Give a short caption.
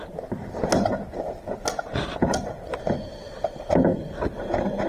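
Hand-held tin snips cutting around the edge of a thin sheet. There is an irregular run of sharp snip clicks, with the sheet rubbing and rustling as it is handled between cuts.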